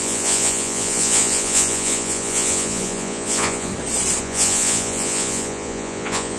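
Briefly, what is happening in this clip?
Thin clear plastic bag crinkling and rustling as it is handled and pulled open, irregular, with a few sharper crackles.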